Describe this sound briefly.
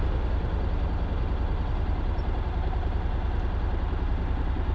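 Vehicle driving, with steady engine and road rumble.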